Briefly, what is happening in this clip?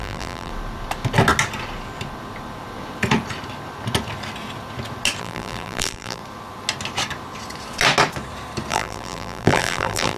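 Irregular sharp clicks and knocks of expansion cards and RAM modules being pulled out of and pushed into the slots of a Socket 4 Pentium motherboard.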